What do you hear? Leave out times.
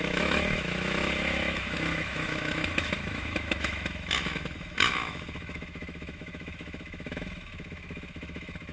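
Dirt bike engine running under load on a rough trail, its revs rising and falling with the throttle, with clatter and scraping from the bike over rocks and ruts.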